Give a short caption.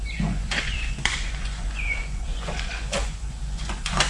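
Irregular light knocks, clicks and rattles of a truck radiator's metal side pieces and brackets being handled and fitted into the frame's bottom track, with a few faint, short high chirps.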